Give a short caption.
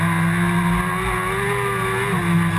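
Suzuki GSX-R 1000 inline-four sportbike engine at full race pace. Its note climbs and falls continuously through the lap, with several sudden drops and quick recoveries where it shifts gears and brakes for corners.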